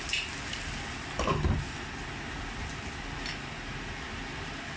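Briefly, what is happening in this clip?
Sliced potatoes and minced beef frying in oil in a stainless steel pan: a steady sizzle with scattered crackles and pops.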